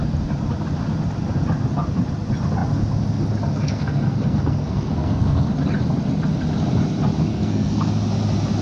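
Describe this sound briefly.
Fiat-Hitachi W190 wheel loader's diesel engine working hard under load while its bucket shoves rocks and soil over a gravel road, with grinding and scraping of stone.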